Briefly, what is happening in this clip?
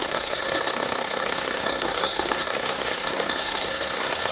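Small vibrobot buzzing and rattling: its vibration motor shakes a metal body made of old watch parts on bent-wire legs, which chatter against the surface.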